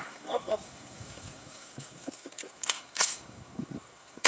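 Shotgun slug blasts: the fading tail of one shot at the start and a second loud shot about four seconds in, each dying away quickly. Two short sharp clicks come a little over a second before the second shot.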